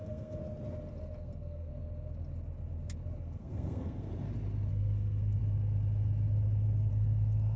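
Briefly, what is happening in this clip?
Motorcycle engine running at a steady cruise, with road and wind noise.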